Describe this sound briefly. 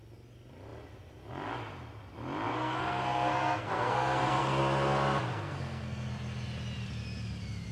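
Sport ATVs (quads) drag racing up a sand hill, their engines revving hard at full throttle with the pitch rising through the gears.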